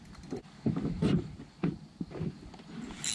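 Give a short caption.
Scattered light knocks and thumps at irregular intervals in a small jon boat.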